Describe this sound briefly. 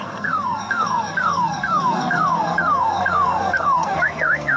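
Front-wheel-drive rally cars at full throttle on a gravel stage: an engine revs hard, its pitch climbing and dropping again and again through quick gear changes as the car approaches.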